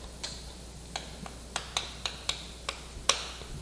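Chalk clicking and tapping against a chalkboard while writing a few characters: about ten sharp ticks spread over three seconds, the loudest near the end.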